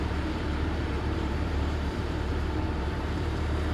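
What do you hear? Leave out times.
Heavy engine of a water well drilling rig running steadily at work: a loud, unbroken low hum with faint steady tones on top.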